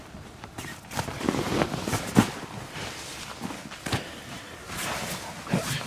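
Footsteps and rustling on the ground, with irregular short knocks and scrapes as debris is handled and lifted.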